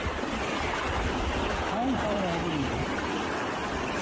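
Shallow seawater swishing steadily around a wader's legs, with a brief voice sound about two seconds in.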